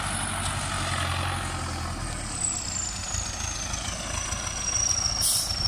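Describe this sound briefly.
MTZ 820.4 tractor's turbocharged diesel engine running and revving up and down in several surges while working the front loader, a high whistle rising and falling with the revs.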